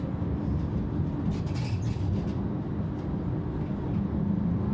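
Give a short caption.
Light-rail tram running along its track, heard from inside the driver's cab: a steady rumble of wheels on rail.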